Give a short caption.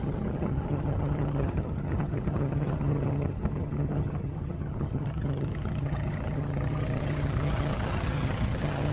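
Go-kart running at speed on a track, its motor note rising in pitch several times as it accelerates, over heavy wind rush on the kart-mounted microphone.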